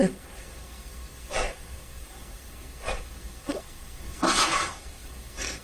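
A person sneezing: a few short breathy sounds, then one loud sneeze about four and a half seconds in.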